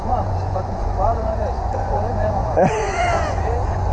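Indistinct voices talking over a steady low rumble, with one brief louder voice about three seconds in.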